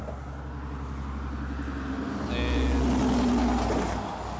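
Loaded logging truck passing close by: diesel engine and tyre noise growing louder to a peak about three seconds in, then easing off.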